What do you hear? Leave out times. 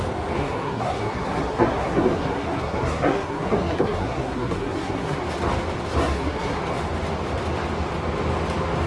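Tram running along its line, heard from the driver's cab: a steady rumble of motor and wheels on rail, broken by irregular clicks and knocks as the wheels pass over rail joints.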